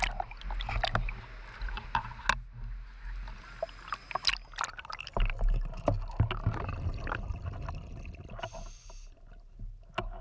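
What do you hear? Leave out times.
Scuba regulator breathing heard underwater.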